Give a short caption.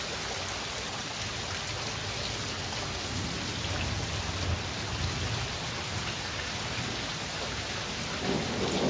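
Steady heavy rain falling, with low rolls of thunder.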